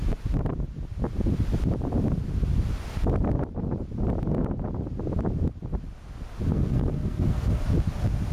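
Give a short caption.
Strong, gusty wind buffeting the camera's microphone: a loud, low rumble that swells and drops in irregular gusts.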